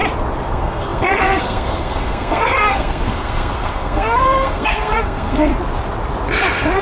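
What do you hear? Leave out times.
An animal crying out repeatedly.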